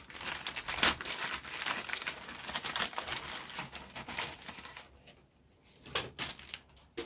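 Thin clear polythene bag crinkling and rustling as hands work a plastic model-kit sprue out of it. This gives way to a short quiet spell and a few light clicks near the end.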